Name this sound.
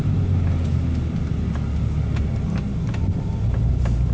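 car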